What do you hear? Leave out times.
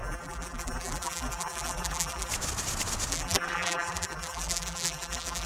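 Fuses of several lit FireEvent A-Böller firecrackers burning on the ground with a steady crackling hiss, broken by a few sharp cracks.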